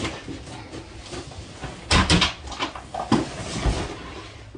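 Handling noise from objects being moved on a work surface: a few sharp clicks and knocks, the loudest a close pair a little past one and a half seconds in, over faint steady room noise.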